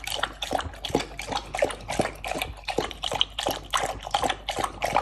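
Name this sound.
dog lapping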